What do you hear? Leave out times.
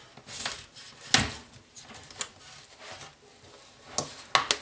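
Clips of a laptop's one-piece bottom panel clicking and snapping loose one after another as it is pried off, with scraping and rubbing between the sharp clicks.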